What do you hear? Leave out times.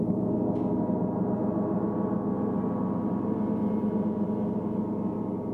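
Large suspended gongs ringing.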